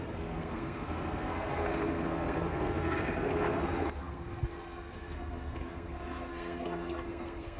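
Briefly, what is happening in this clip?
Police patrol cars in a slow motorcade, engines running with a steady droning tone.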